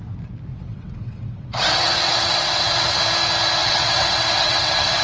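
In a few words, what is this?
power drill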